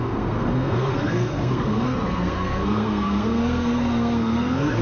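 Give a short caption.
A 900 bhp BMW M3 drift car's engine heard from inside the cabin during a drift run. The revs rise and fall constantly as the throttle is worked through the slides, with tyre squeal underneath.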